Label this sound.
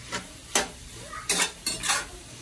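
wok stir-frying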